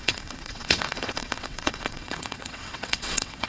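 Wood campfire crackling, with scattered small pops and one sharp, loud pop about half a second in, freshly stoked with big pieces of wood.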